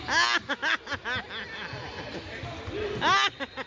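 Indoor basketball game sounds: voices of spectators and players echoing in the gym, with a basketball bouncing on the hardwood court in a quick series of bounces near the end.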